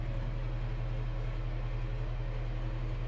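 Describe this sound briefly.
Steady low mechanical hum from a small motor, unchanging throughout, with several faint steady tones above it.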